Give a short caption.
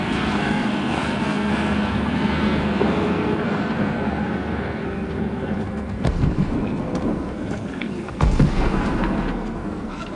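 A truck engine running steadily, with a few loud bangs of gunfire over it.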